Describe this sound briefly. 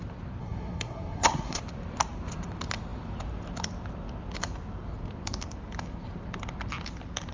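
Fingers handling and prying at a small cardboard model-car box to open it.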